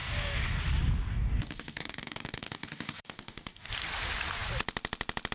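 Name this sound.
machine gun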